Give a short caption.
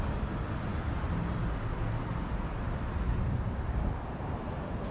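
Steady city street traffic noise, a continuous rumble of passing cars and engines.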